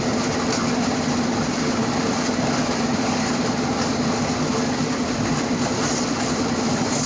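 Steady engine drone with a constant low hum and a few faint ticks, heard aboard a chain ferry under way.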